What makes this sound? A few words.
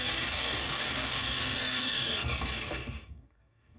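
electric drill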